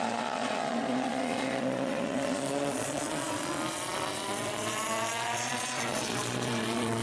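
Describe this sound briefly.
Drift cars, BMW six-cylinders among them, with their engines revving hard and dropping back over and over and their tyres squealing as they slide sideways through the corners.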